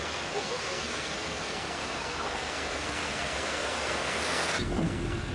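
Steady hiss of rain falling on a wet street. Near the end it cuts off abruptly and a low rumble takes over.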